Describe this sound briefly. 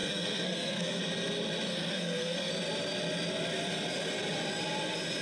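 Large electric RC scale Bell AH-1Z Viper helicopter, driven by an Align 850MX motor, running with its four-blade main rotor and tail rotor turning: a steady motor and gear whine over rotor noise.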